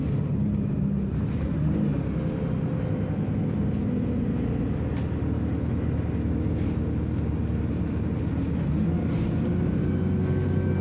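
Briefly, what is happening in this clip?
Alexander Dennis Enviro300 single-deck bus heard from inside the saloon while on the move.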